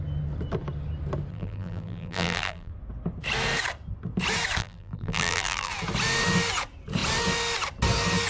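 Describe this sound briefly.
Power drill run in about seven short bursts of whirring, each starting and stopping sharply, with the motor's pitch holding steady within each burst, during pool skimmer and fitting installation.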